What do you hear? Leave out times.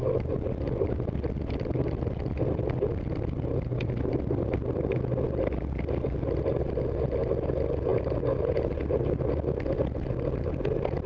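Steady, muffled rush of wind and tyre rumble picked up by a camera mounted on a road bike riding in a racing pack.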